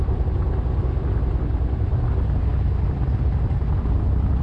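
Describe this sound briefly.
An engine running steadily with a deep hum.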